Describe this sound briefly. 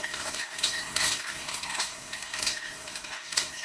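Retractable air-hose reel being turned by hand as the rubber air hose winds onto its metal drum.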